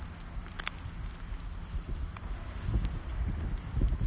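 Low, uneven rumble of wind and handling noise on a phone microphone carried by someone walking, growing louder about three seconds in, with a few light clicks.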